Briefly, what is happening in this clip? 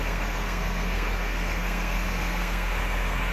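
Intercity bus's diesel engine idling steadily: an even, unchanging low hum.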